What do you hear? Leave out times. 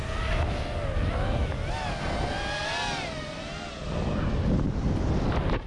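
Wind rushing over a helmet-mounted action camera as a freeride skier skis fast down a snow face.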